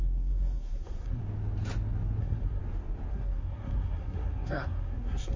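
Steady low drone of a 2003 SsangYong New Korando heard from inside its cabin while it is driven, engine and road noise together. The drone changes character about a second in.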